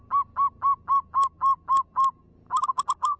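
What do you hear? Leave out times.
Zebra dove (merbuk) cooing: a few short groups of rapid staccato notes.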